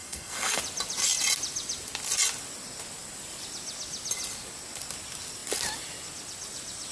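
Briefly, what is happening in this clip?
Outdoor forest sounds: scattered sharp clicks and snaps, with a few short insect-like trills over a faint, steady high tone and background hiss.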